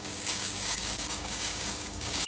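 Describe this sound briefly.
Paper and cardboard rustling and crinkling, with scattered light knocks, as a paper shopping bag and a cardboard box are handled.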